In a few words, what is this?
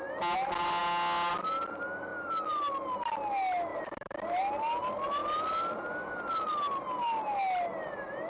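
fire engine siren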